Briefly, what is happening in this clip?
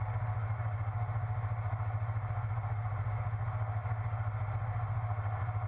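Sport motorcycle engine heard from on the bike.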